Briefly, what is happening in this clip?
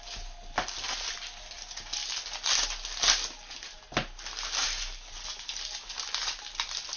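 Silver foil trading-card pack wrappers crinkling as they are handled and torn open by hand, in an irregular run of crackly crinkles.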